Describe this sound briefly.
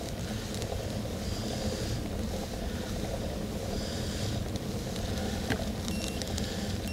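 Bicycle rolling along a paved road: faint steady tyre and wind noise.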